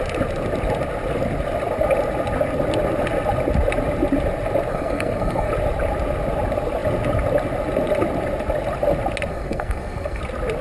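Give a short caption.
Muffled underwater ambience picked up through a GoPro's waterproof housing.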